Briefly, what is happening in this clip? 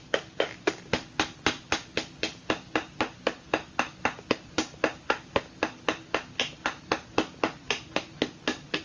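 Rapid, steady tapping of a small clear hand-held tool against a figurine.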